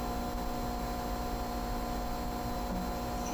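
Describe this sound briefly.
Steady electrical mains hum.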